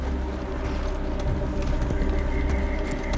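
A film soundtrack playing a steady low drone of layered sustained tones, which starts just after a brief silence.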